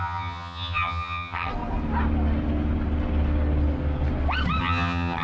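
Excitable dog barking in short high yips: single yips about a half and one and a half seconds in, then a quick run of four or five near the end. A steady low drone runs underneath from about one and a half seconds in.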